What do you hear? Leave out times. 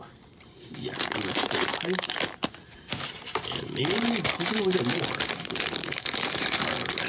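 Shiny plastic blind bag crinkling as it is squeezed and felt between the fingers: a dense run of crackles.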